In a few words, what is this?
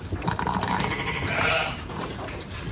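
sheep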